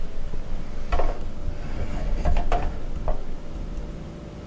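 Handling noise as the camera is picked up and moved: a low rumble with several knocks and scrapes, the sharpest about a second in and around two and a half to three seconds in, dying down near the end.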